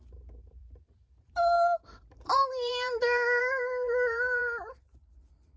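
A young girl's voice sings a short note, then holds one long steady note for over two seconds, without words.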